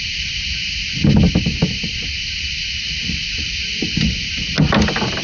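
Knocking and clatter of fishing gear being handled against a small boat's hull, in two short bursts: about a second in, and again about four and a half seconds in. Under it runs a steady high hiss of insects.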